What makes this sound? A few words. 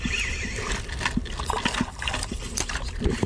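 fish splashing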